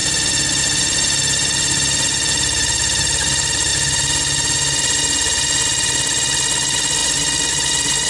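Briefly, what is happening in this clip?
Cordless impact driver running steadily at full speed, boring a 7/32-inch hole into hard metal with a Spyder Mach Blue hex-shank drill bit, with an even, unbroken buzz.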